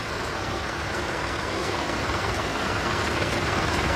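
Engines of several vintage Fordson and Ford tractors running at low speed as they drive past in a slow procession, growing louder as one comes near.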